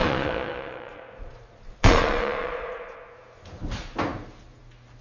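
Two loud metallic clangs about two seconds apart, each ringing on and dying away slowly, then two lighter knocks near the end.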